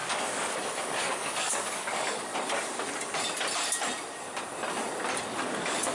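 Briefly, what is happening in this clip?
Narrow-gauge steam locomotive hissing steam and giving slow, irregular exhaust chuffs as it moves off.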